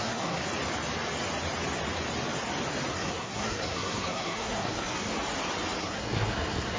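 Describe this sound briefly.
Heavy rain: a loud, dense, steady hiss.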